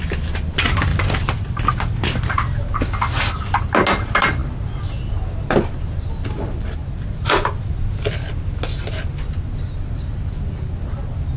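Dishes and a drinking glass being handled and set down on a counter: scattered clinks and knocks, loudest in a quick cluster about three and a half seconds in and a sharp single clink about halfway through.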